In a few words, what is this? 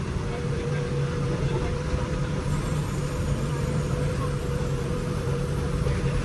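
bus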